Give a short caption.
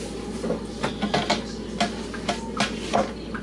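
Kitchen clatter: scattered light clicks and knocks of things being handled on a counter.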